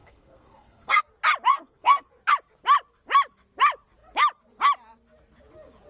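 A puppy barking: about ten short, high-pitched yaps in quick succession, starting about half a second in and lasting some four seconds.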